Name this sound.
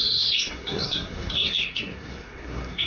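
goldfinch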